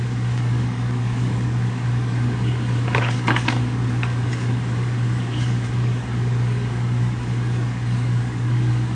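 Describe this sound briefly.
Steady low mechanical hum, like a room fan, runs throughout.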